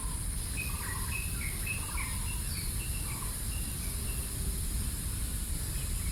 Beitou, Taipei - Park in the morning
The morning of the hill park, Birdsong, Sony PCM D50 + Soundman OKM II